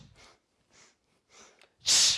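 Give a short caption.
A person doing a rhythmic yogic breathing exercise: a few short, quiet sniffed inhales.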